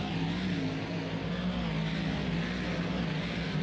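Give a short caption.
A field of big-block dirt modified race cars with V8 engines running hard around the track.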